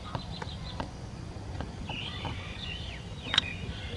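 Birds chirping faintly over a low outdoor rumble, with a few light clicks and one sharper click near the end.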